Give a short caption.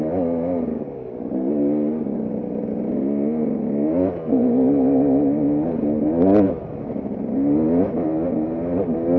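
Enduro motorcycle engine revving up and down over and over as the throttle is opened and closed on a rough trail, with a couple of sharp knocks.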